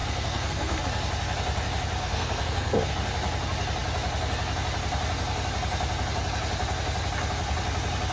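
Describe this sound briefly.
Sawmill band saw running steadily, its blade cutting lengthwise through a large log.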